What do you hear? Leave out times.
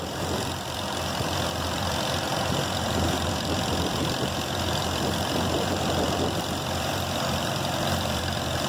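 Farmall 400 tractor's four-cylinder engine idling steadily.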